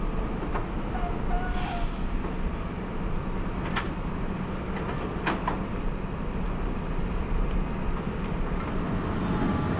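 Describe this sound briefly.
Heavy diesel earthmoving machinery running: chiefly a Hitachi Zaxis hydraulic excavator's engine and hydraulics working as it digs and loads, with a few sharp knocks from the bucket and spoil.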